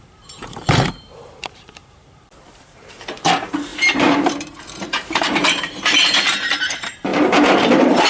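Scrap aluminium heatsinks clinking and clattering against each other in a plastic crate as it is handled. There is a single knock about half a second in, and a longer, louder rattle near the end.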